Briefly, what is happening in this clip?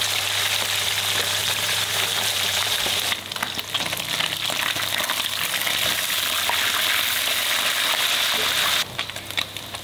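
Pieces of fish deep-frying in hot oil.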